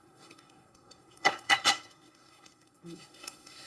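Cookware clanking as fried paneer cubes are tipped from a frying pan into a pot of spinach gravy: two loud ringing knocks about one and a half seconds in, then soft stirring in the pot.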